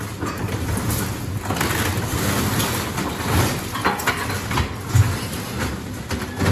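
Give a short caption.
Excavator tearing into wooden framing and debris, with frequent cracks, snaps and crashes of splintering wood over the steady running of its diesel engine.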